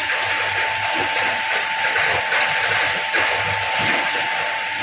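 Paddle mixer running, its curved steel paddles churning a load of plastic pellets being mixed with colorant: a steady rushing hiss of tumbling pellets with a constant high whine from the machine.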